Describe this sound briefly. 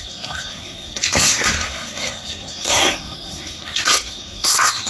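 Stainless steel plate and bowls clinking, tapping and scraping as someone eats rice by hand: scattered short clinks throughout.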